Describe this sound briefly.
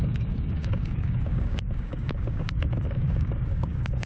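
Thunderstorm rain and wind on the microphone: a loud, continuous low rumble of wind buffeting it, with raindrops ticking sharply on the camera.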